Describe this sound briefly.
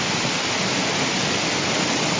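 Severe thunderstorm: heavy rain and strong wind through trees make a loud, steady rush, with wind buffeting the microphone.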